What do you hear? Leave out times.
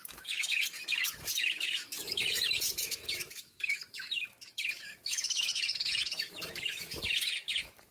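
A flock of budgerigars chirping and chattering almost without pause, quick high-pitched warbles and squawks.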